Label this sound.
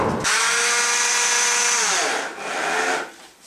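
power drill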